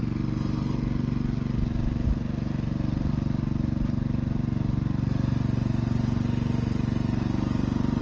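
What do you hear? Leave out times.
Small engine-driven water pump running steadily, pumping water out of a fishpond through a hose.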